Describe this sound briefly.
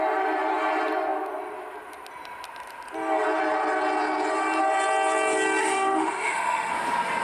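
Lead GE AC44C6M diesel locomotive's multi-chime air horn sounding two blasts.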